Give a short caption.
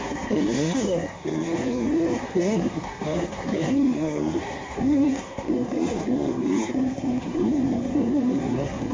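Enduro motorcycle engine heard from on board, revving up and down constantly as the throttle is opened and closed, with short dips between bursts.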